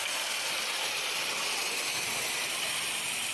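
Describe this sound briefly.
Miniature railway train running along the track toward and past the listener.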